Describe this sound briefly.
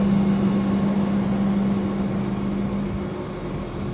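Diesel multiple unit's engine drone growing steadily louder as the railcar approaches and pulls in alongside the platform.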